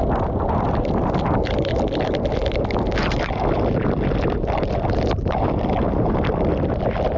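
Tornado winds buffeting the microphone: loud, steady wind noise with many short crackles scattered through it.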